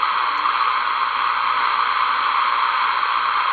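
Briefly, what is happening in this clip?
Steady shortwave static, an even hiss, from an RTL-SDR receiver running HDSDR and tuned to 15 MHz, the WWV time-signal frequency; the time signal is not clearly heard above the noise.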